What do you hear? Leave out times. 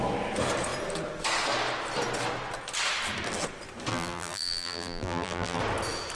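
Heavy firefighter turnout gear being pulled on.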